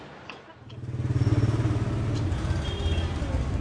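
A motorbike engine running close by. It comes in suddenly about a second in as a loud, steady low hum and keeps going.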